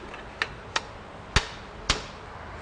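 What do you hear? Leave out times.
Hand hammer striking steel at a car's front wheel hub to drive the CV axle shaft out of the hub. There are two runs of sharp metallic blows.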